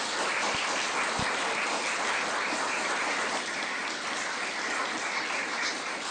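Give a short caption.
Audience applauding. A few scattered claps come first.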